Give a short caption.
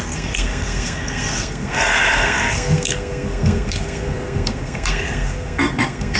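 Close-miked chewing of fast food: soft wet mouth clicks and smacks.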